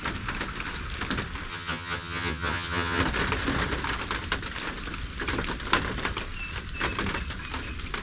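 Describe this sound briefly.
Steady rain falling, with many separate drops ticking on surfaces and a few louder single drips now and then.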